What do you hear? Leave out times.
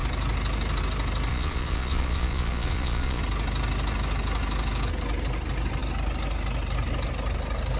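Scania R truck's diesel engine idling steadily, heard close up at the engine.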